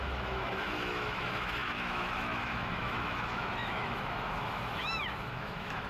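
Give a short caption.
Newborn kittens mewing.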